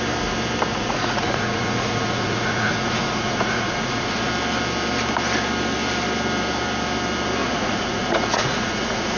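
Steady low electrical hum with faint hiss, broken by a few soft clicks, the loudest pair near the end.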